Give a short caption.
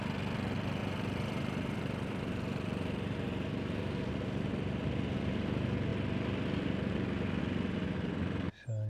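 Cylinder (reel) lawn mower's engine running steadily at a constant speed while it cuts the lawn low, the reel whirring through the grass.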